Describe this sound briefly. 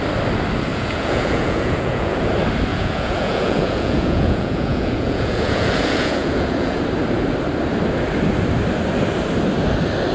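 Heavy ocean swell breaking and washing over coastal rock ledges, a continuous rush of surf with several louder breaks, and wind buffeting the microphone.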